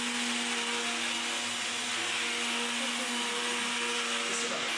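Electric countertop blender running at a steady speed, churning yogurt into lassi.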